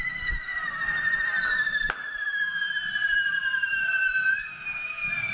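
Hand-held spark-spraying correfoc fireworks hissing, with a loud whistle that slides slowly down in pitch; a second whistle takes over a little higher near the end. A single sharp bang cracks out about one and a half seconds in.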